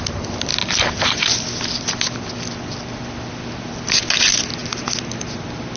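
Handling noise from the recording phone: scattered clicks and rustling, with a dense cluster about four seconds in.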